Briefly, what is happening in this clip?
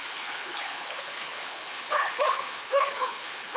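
Hunting dogs barking and yelping.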